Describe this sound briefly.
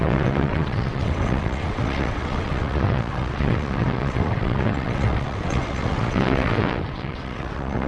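Mountain bike rolling fast down a dirt singletrack, heard from a camera on the bike or rider: steady rushing wind noise on the microphone mixed with tyres crunching over dirt and the bike rattling over bumps. A few louder jolts come through along the way.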